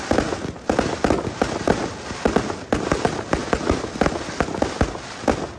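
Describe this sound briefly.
Aerial fireworks display: a dense barrage of shell bursts.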